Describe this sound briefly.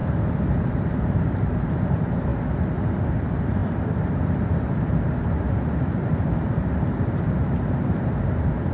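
Steady cabin noise inside an Airbus A380 as it taxis: its Rolls-Royce Trent 900 engines at low taxi thrust heard through the fuselage as an even, low rumble that does not rise or fall.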